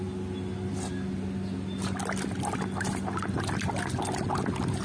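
A hand swishing and splashing through a tub of muddy water, washing plastic toys. The sloshing is light at first and turns into busy small splashes from about two seconds in.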